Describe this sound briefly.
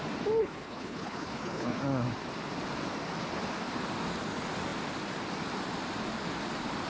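Steady rush of river water spilling over a low concrete weir.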